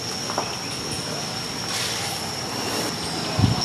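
Insects keep up a steady, high-pitched drone on one unchanging note, with a short swell of hiss about halfway through and a low thump near the end.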